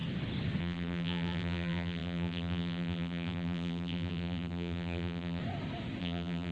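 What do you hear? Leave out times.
Outdoor ambience.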